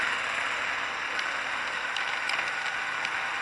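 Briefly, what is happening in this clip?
Riding noise on a moving two-wheeler.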